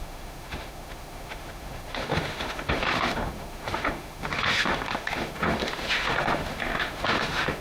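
Glossy paper of a puzzle instruction sheet rustling and crinkling as it is unfolded and handled, in irregular spells starting about two seconds in.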